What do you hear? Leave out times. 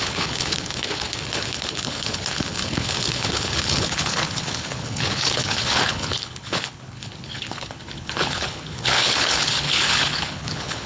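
Dry twigs and leaf litter rustling, crunching and snapping in uneven bursts as they are handled and piled, with the crackle of a small twig fire catching.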